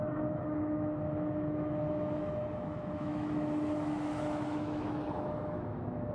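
Jet engine noise of an F-104 Starfighter's single J79 turbojet on landing approach: a steady drone with a hum, swelling to a peak about three and a half to four and a half seconds in.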